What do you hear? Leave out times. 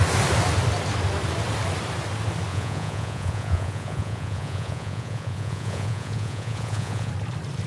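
Ocean surf washing up a sandy beach, with wind rumbling on the microphone.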